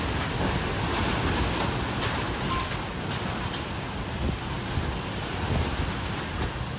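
Typhoon wind and driving rain: a loud, steady rush of noise.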